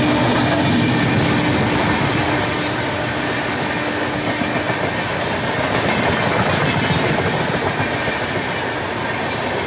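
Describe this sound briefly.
An express train's passenger coaches passing close at speed: a continuous rush with wheels clattering over the rail joints.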